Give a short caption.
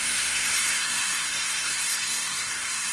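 Royal Scot Class 4-6-0 steam locomotive 46115 'Scots Guardsman' letting off steam low down near the track: a loud hiss that starts suddenly and fades slowly without any beat.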